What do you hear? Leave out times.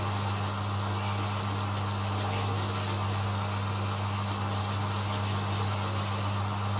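Horizontal metal-cutting bandsaw running through steel plate with coolant flowing.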